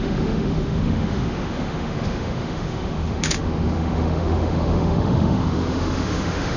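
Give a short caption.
City street traffic: cars passing in slow swells over a steady low rumble.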